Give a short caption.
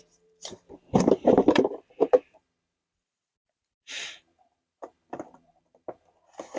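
Hard plastic clicks, knocks and scraping from the engine's air filter box being unclipped and opened by hand.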